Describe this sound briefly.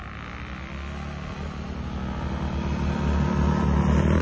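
Snowbike (a pit bike with a Snowmot track kit) engine revving as it rides through snow, its pitch rising and falling with the throttle.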